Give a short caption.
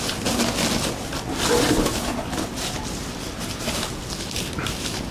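Plastic wrapping bag rustling and crinkling as a boxed unit is handled and lifted from its cardboard box.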